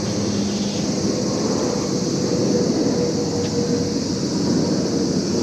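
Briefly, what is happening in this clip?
Steady background drone with a low hum, like a distant engine, over an even high hiss.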